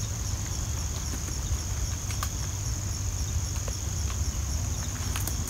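Insects, crickets by their sound, singing steadily as a high, even background drone, over a low rumble. A faint click about two seconds in.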